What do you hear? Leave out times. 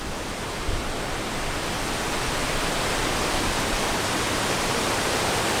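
River waterfall: water pouring in a steady, full rush.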